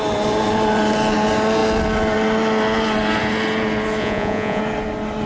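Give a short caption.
Outboard engines of stock racing hydroplanes running flat out.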